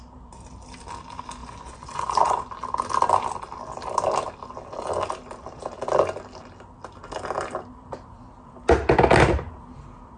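Household handling noises: about six short noisy bursts, roughly one a second, then two sharp knocks near the end, over a faint steady hum.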